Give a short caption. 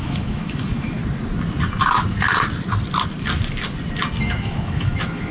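Red fox chewing food, a run of small crunches and clicks.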